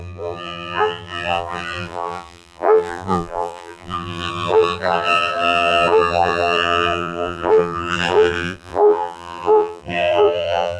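Dog barking and growling: a run of short, loud barks, roughly one a second from about two and a half seconds in, with a steadier growl-like sound between them.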